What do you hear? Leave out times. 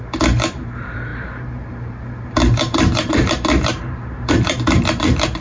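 Emerson Northwind ceiling fan slowing down, its motor giving a faint low hum.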